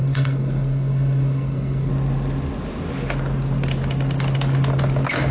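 Workslate WK-100's microcassette drive door ejecting: after a few light clicks, a quick cluster of sharp plastic clicks and clatter about five seconds in as the Eject button is pressed and the door springs open, over a steady low hum.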